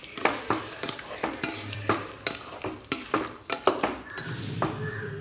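Wooden slotted spatula stirring a thick ground-paste and pumpkin mixture in a metal pot, knocking and scraping against the pot's sides and bottom in quick irregular strokes, about three a second. The thick paste is being kept from sticking to the bottom.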